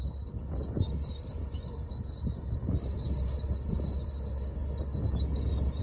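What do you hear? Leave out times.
Shantui crawler bulldozer's diesel engine running under load as it pushes soil, with its steel tracks squealing and clanking.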